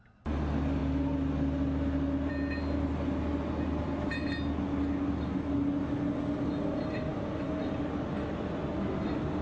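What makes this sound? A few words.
machinery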